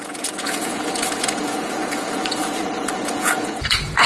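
Wet chewing and squishing mouth sounds of a person chewing fresh ghost peppers with the mouth closed, with many small clicks over a faint steady hum.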